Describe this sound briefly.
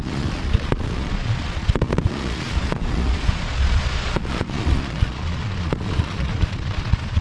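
Aerial firework shells bursting in quick succession, a dense run of sharp bangs and crackling over a continuous low rumble.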